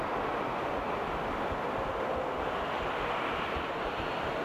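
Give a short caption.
Boeing 777-300 jet engines running loud through a landing and rollout, a dense rumble heavy at the low end.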